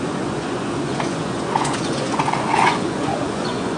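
Handling noise: a few light clicks and taps as a small plastic parts bag and a boxed power supply are handled, over a steady low hiss.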